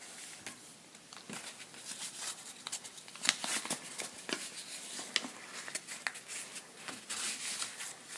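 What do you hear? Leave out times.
A sheet of paper being folded and creased by hand: irregular rustling, crinkling and sliding, with a few sharper taps and clicks.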